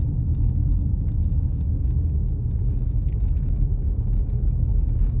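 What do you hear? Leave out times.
Road noise heard inside a moving car's cabin: a steady low rumble of tyres and engine.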